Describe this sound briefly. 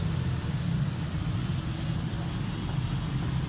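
Steady low rumble of background road traffic.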